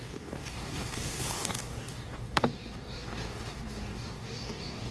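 Honeybees buzzing steadily around an open hive, with a single sharp knock about two and a half seconds in.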